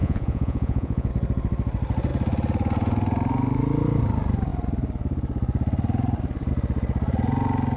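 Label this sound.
motorcycle engine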